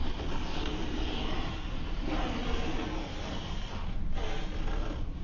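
Pencil scratching along the edge of a template as it traces an outline onto a plywood board, with short breaks where the pencil lifts near the end.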